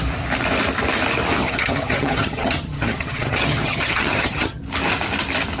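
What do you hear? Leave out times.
Plastic packaging crinkling and rustling in irregular small crackles, with cardboard flaps shifting, as a camera in its protective wrap is pulled out of its box and unwrapped.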